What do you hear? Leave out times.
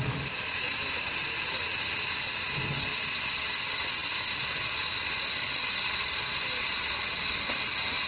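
Steam hissing steadily from around the cylinders of standing steam locomotive Pennsylvania Railroad No. 331.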